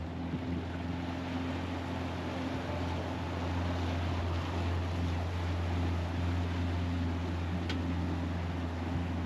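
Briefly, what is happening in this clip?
Boat outboard motor running at a steady speed, a constant low hum, over the rush of water and wind.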